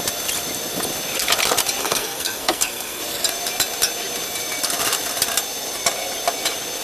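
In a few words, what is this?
clicks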